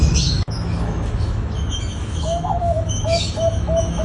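Zebra dove cooing: a run of short, evenly spaced coos at about four a second, starting about halfway through. Small birds chirp high above it over a steady low rumble.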